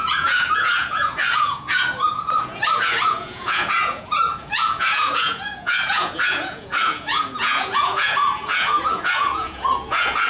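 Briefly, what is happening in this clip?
Havanese puppies yipping and barking.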